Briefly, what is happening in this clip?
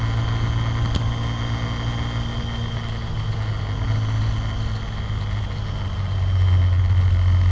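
ATV (quad bike) engine running while riding along a road.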